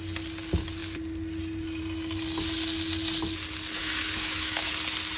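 Beef, green chili peppers and garlic sizzling in a frying pan on a gas range. The sizzle starts suddenly and grows louder, with a few light clicks of metal tongs turning the food.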